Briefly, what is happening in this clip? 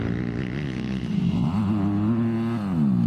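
Dirt bike engines revving hard, two bikes overlapping, their pitch climbing and dropping again and again as the riders accelerate and shift gear.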